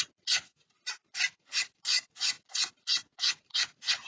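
Abrasive paper rasping back and forth against the edge of a laminated balsa wheel, about three short strokes a second with a brief pause just under a second in, as the outer edge of the tyre is sanded to a 45-degree chamfer.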